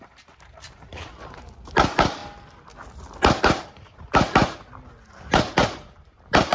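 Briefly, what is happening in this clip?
Glock 17 Gen 5 MOS 9mm pistol firing rapid pairs and short strings of shots.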